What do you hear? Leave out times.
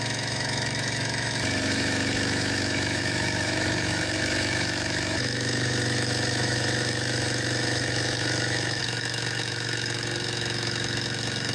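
Small homemade alpha-type Stirling hot-air engines running fast with a steady mechanical whirr and rattle.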